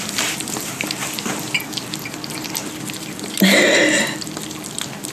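Ferrets eating soft, moist food from bowls: faint small wet clicks and licking noises, with one louder knock about two-thirds of the way in.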